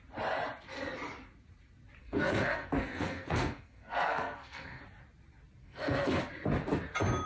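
A person doing burpees on an exercise mat: heavy breathing in repeated hard breaths, with thuds as the feet and hands land. A short steady beep sounds near the end.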